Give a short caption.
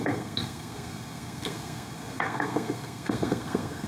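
Irregular small clicks and metal clinks of a screwdriver backing Phillips screws out of a KNF diaphragm pump's top cover, with screws and hand tools being handled and set down on the desk.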